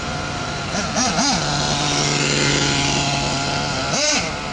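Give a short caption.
Nitro RC buggy's small .28-class glow engine revving up and down in repeated surges as it drives, still being broken in. A few short, sharp knocks break through.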